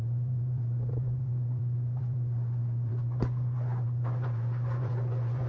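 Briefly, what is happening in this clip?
A steady low hum.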